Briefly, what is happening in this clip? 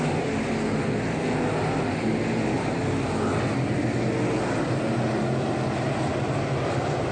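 A field of dirt-track stock cars racing around the oval, their engines running together in a loud, steady drone.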